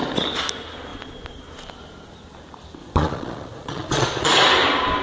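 A football being kicked on a concrete futsal court: a sharp thud about three seconds in, then a louder rattling crash a second later that fades away over about a second.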